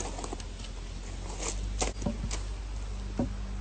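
A few light, irregular knocks and clatters of wooden boards being set down and shifted on a concrete pad.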